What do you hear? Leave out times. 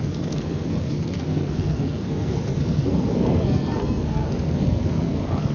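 Thunder rumbling over steady rain.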